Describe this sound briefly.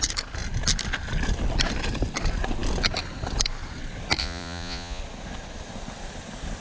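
Wind rushing over the microphone while a bicycle clatters over a rough gravel track at speed, with many sharp knocks and rattles from the bumps.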